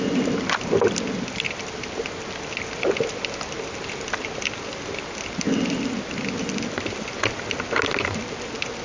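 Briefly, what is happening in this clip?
Underwater sound through a camera held below the surface: irregular clicks and knocks over a muffled wash of water.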